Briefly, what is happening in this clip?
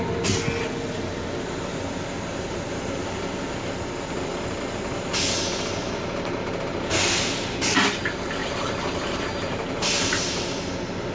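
Toilet in a Long Island Rail Road M7 commuter railcar flushing: several short rushes of air and water and a sharp click, over the steady running noise of the train car.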